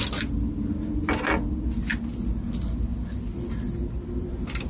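Wires and plastic connectors being handled inside an electric dirt bike's battery compartment: a few light, scattered clicks and rattles, the loudest about one and a half seconds in, over a faint steady hum.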